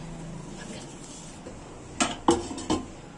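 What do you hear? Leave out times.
Stainless steel kadai and lid clanking.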